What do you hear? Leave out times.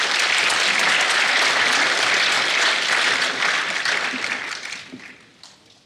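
Audience applauding: a few scattered claps.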